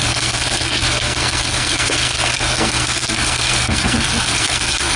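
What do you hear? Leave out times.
Sliced onions, mushrooms and red pepper sizzling as they sauté in a stainless steel saucepan, with scattered short clicks of a utensil on the pan.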